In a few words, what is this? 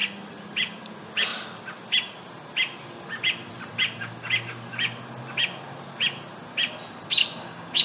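robin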